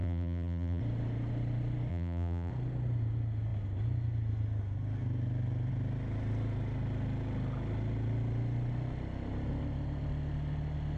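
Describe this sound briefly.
Yamaha Bear Tracker 250 quad's single-cylinder four-stroke engine running steadily as the quad climbs a mountain track.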